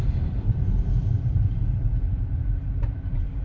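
Low road and tyre rumble inside the cabin of a Tesla Model 3, an electric car with no engine note, as it brakes itself down to a near stop for a stop sign; the rumble eases off toward the end. A steady low hum comes in about halfway, with a couple of faint clicks near the end.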